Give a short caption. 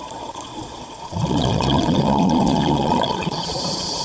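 Scuba diver breathing through a regulator underwater.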